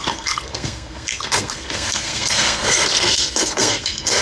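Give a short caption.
Close-miked eating of oily, chili-oil-coated food: wet lip smacks, clicks and chewing.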